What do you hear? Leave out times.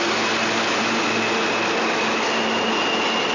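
R160 subway train at the station: a steady loud rumble with a constant electric hum.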